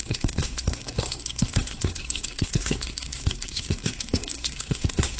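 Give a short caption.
A rhythmic beat built from the clicks and snaps of a Victorinox Cybertool 42 Swiss Army knife's tools being opened and shut. One or two lone clicks come first.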